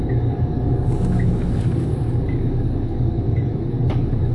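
Steady low hum with a few faint ticks, and a single sharp click about four seconds in.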